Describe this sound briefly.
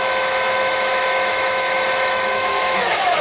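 CNC lathe spindle whining as it spins up.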